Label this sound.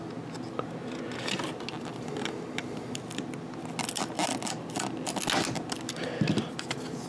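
pocketknife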